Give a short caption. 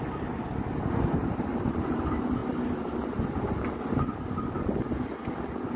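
KATO hydraulic excavator at work: its diesel engine runs steadily under load while the bucket digs and moves soil. Scattered knocks and scrapes come through over the engine.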